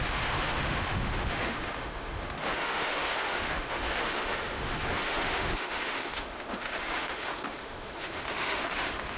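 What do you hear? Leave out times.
Heavy plastic tarpaulin rustling and crinkling in surges as it is hauled up and spread over a pickup truck's canopy.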